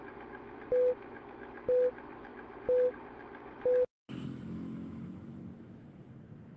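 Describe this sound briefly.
Film-countdown leader beeping.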